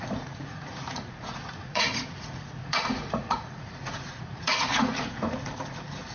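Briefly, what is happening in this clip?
Wooden spatula stirring and tossing chopped vegetables in a coated pan, with irregular knocks and scrapes against the pan.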